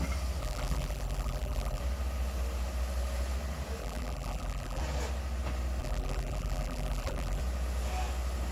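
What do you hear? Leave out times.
Long-reach excavator's diesel engine running steadily under work, with a few sharp clanks.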